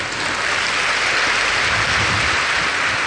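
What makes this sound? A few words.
applause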